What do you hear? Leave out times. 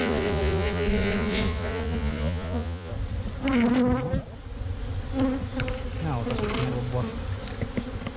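Honey bees buzzing around their nest as it is broken out of a tree-trunk cavity: a steady drone of many bees.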